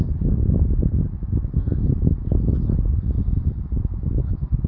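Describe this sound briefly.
Wind buffeting the microphone: a steady low rumble.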